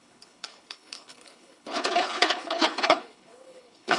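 A few light clicks and taps of plastic wrestling action figures being handled in a toy ring. About two seconds in, a voice sounds for over a second without clear words.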